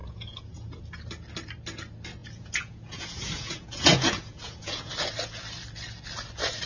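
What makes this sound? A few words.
paper napkin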